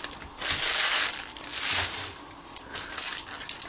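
Trading card pack wrapper crinkling as it is torn open, in two short rustling stretches about a second apart.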